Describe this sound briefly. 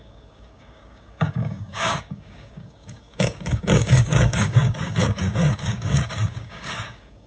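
Serrated bread knife sawing through a crusty sesame sourdough loaf on a wooden cutting board, with quick back-and-forth rasping strokes.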